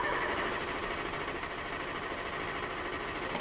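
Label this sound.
car engine starter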